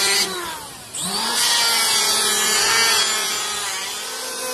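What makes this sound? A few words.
electric planer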